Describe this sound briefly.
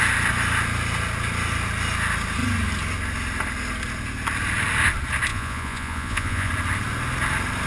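ATV engine running while the quad is ridden. Its pitch shifts up and down with the throttle.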